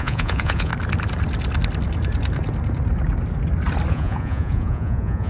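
Mute swan dabbling with its bill at the water's surface: a quick run of wet clicks and slurps for about two seconds, then a softer splashy dabble about three and a half seconds in.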